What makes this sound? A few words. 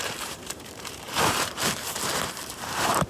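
plastic bag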